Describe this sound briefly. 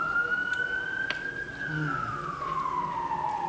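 Emergency vehicle siren wailing: a slow rise in pitch, a hold.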